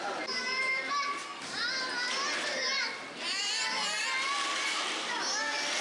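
Young children's high-pitched voices, several at once, talking and calling out.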